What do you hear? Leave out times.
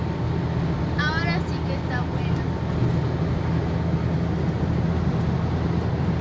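Steady in-cabin drone of a car travelling at road speed: a low, even rumble of engine and tyres heard from inside the car.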